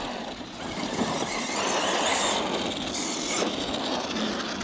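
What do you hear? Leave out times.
Arrma Kraton EXB 1/8-scale RC truck being driven on a 4S battery: its Castle 1717 brushless motor whines up and down in pitch with the throttle over a continuous rough rushing noise.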